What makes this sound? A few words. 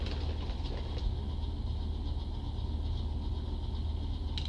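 hum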